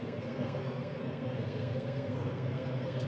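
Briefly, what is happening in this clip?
A steady, low mechanical drone, like a motor running without pause.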